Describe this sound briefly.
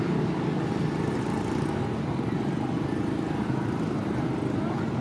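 Steady low outdoor background rumble, with faint voices in it.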